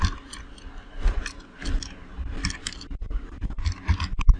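Computer keyboard typing: a run of irregular, quick keystroke clicks as a filename is typed in.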